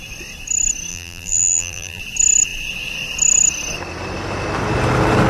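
Night insect sound: a steady, high cricket trill, with a short high two-note chirp, the second note slightly lower, repeated about once a second. Near the end a low sound swells up.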